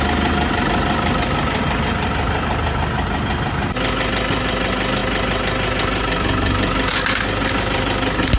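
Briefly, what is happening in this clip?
Car engine idling steadily while the slowly rolling tyre crushes objects.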